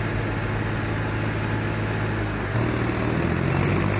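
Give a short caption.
Tractor diesel engines running under load as the tractors crawl over rough rocky ground, a steady low drone.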